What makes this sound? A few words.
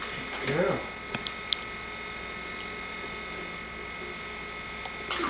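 voice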